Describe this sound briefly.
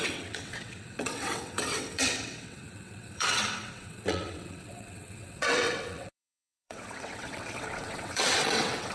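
Fish and tomato curry simmering in a steel wok while a metal spoon knocks and scrapes against the pan as it stirs.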